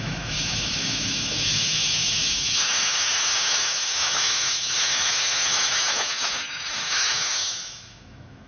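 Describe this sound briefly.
High-pressure air hissing out of a PCP airgun's paintball regulator test rig as it is bled off.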